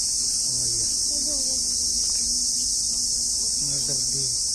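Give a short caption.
A steady, high-pitched insect chorus that holds unbroken throughout, with faint voices of people talking underneath it.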